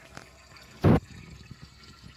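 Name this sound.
trickling water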